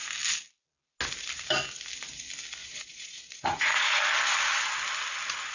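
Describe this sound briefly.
Beaten egg and milk poured from a ladle into a hot frying pan: a sudden loud sizzle that slowly dies down. A few light clicks and knocks come before it.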